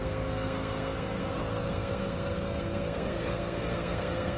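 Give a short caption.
ATV engine running hard at road speed under fairly steady throttle, with heavy wind rush on the microphone.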